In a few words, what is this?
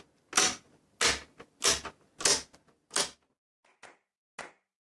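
clicking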